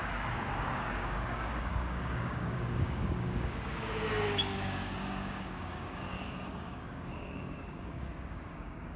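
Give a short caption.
City road traffic.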